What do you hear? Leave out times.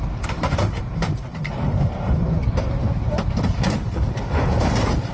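Heavy vehicles running: a steady low engine and road rumble, with scattered short clicks and knocks.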